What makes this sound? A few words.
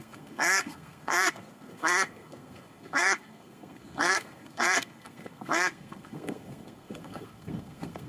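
swan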